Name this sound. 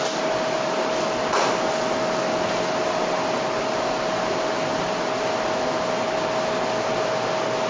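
anvil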